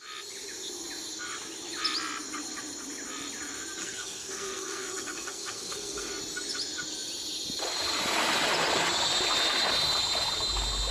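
Rainforest ambience with insects trilling steadily on a high pitch and a few short bird chirps. From about seven and a half seconds in, loud splashing water joins it as a bundle of babasco plants is beaten in a river to release its sap for stunning fish.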